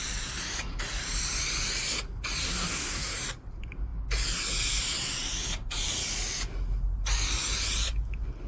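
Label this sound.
spray can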